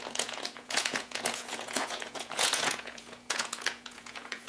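Plastic packaging of a pack of soft-plastic fishing baits crinkling and crackling irregularly as it is opened and a bait is pulled out, thinning out near the end.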